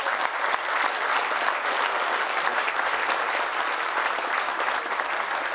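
Audience applauding steadily: many people clapping together.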